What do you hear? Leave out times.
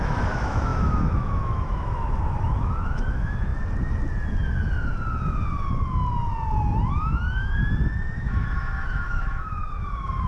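A siren wailing in a steady cycle.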